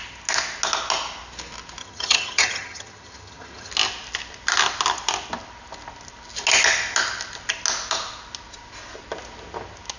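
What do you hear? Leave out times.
Dried Plasti Dip rubber coating being peeled off a car's painted trunk lid by hand around a badge: a run of irregular crackles and small tearing sounds.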